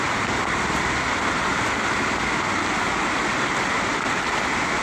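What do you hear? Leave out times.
Steady rush of a fast-flowing mountain river, with a few faint ticks.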